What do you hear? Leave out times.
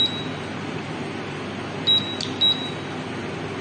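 Touch-control oven panel beeping with each tap as the cooking timer is stepped up to 30 minutes: short high beeps at one pitch, about fifteen in all, in quick runs of two to five.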